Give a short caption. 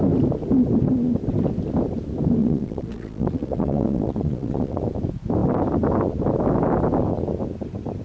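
Wind buffeting the microphone.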